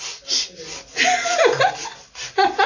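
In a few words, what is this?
laughter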